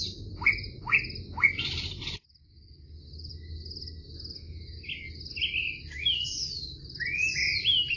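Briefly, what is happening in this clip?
Birds chirping and trilling in short phrases over a steady, high, insect-like buzz.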